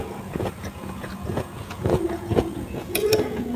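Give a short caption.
Eating soup close to a lapel microphone: a metal spoon clicking and scraping against a ceramic bowl, with chewing between spoonfuls.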